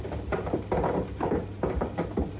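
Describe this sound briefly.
Front-loading washing machine drum tumbling with an iPhone 11 inside, the phone knocking and clattering against the drum in irregular clunks.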